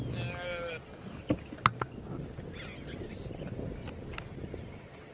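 An impala lamb bleating once, a call of under a second: a lamb that has lost its mother and is calling for her. A few faint sharp clicks follow about a second and a half and two seconds in.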